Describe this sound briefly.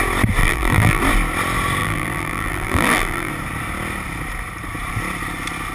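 Dirt bike engine running along a trail, revving up and falling back with the throttle, with sharp knocks and rattles scattered through.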